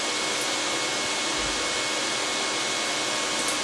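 Steady background hiss of room and equipment noise with a faint, high, steady tone running through it.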